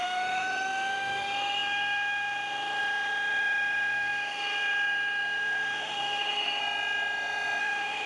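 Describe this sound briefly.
Surface grinder's wheel spindle motor starting up.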